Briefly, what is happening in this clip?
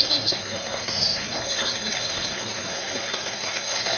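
Water from a homemade rock waterfall falling steadily into a small garden pond. A bird chirps over it.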